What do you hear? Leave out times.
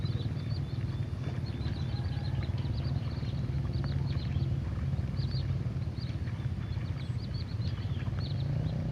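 Outdoor ambience of many short, high chirps from small animals calling throughout, over a steady low hum.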